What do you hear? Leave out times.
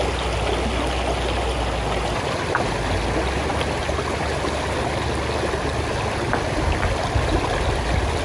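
Shallow, rocky stream running steadily over stones.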